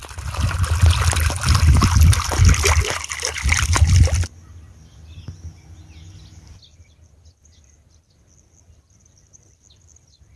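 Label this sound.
microphone noise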